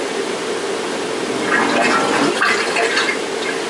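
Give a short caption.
Bosch SHE4AP02UC dishwasher drain pump starting and stopping over a faint steady hum.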